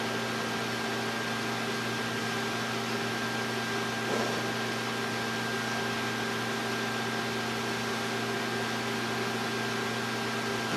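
A steady electrical hum with several fixed tones over a constant hiss, with a faint brief bump about four and a half seconds in and another near the end.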